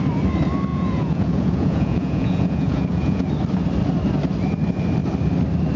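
Murga drum section of bombos (bass drums with cymbals) beating a dense, steady rhythm, with whistles blowing short held notes over it, one of them warbling near the start.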